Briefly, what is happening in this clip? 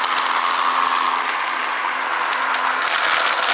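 Ryobi 40-volt cordless electric lawn mower running under load with its brushless motor, its blade cutting damp grass and leaves and blowing them into the collection bag.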